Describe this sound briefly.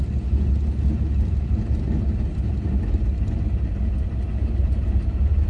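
Stinson light plane's piston engine idling as it taxis over a grass strip, heard from inside the cabin.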